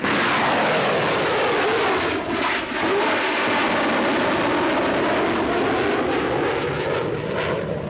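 Loud rushing roar of a jet-propelled craft flying past, with the sweeping tone of a close flyby; a short burst comes first and the roar cuts off suddenly near the end.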